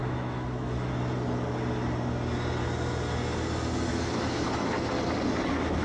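Heavy diesel engine of a large CASE CX750D crawler excavator running steadily under load. About four and a half seconds in, a rough clatter of rock spills from its bucket into an articulated dump truck's bed.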